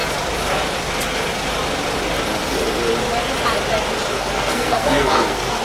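Indistinct voices of several people talking at a distance over a steady outdoor hum of traffic and engines.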